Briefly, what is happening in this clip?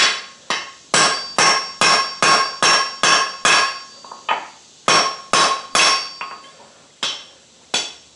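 Hand hammer striking red-hot steel on a JHM anvil, with the anvil ringing after each blow, while the ears of a forged bulldog bottle opener are bent over.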